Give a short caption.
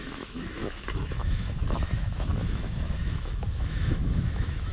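Wind buffeting the microphone of a camera carried by a rider on a moving snowboard, with the board sliding over snow.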